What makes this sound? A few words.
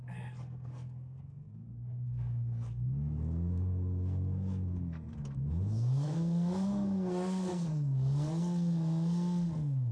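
car engine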